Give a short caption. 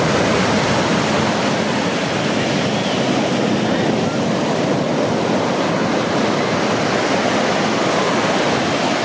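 Steady rushing noise of surf and wind.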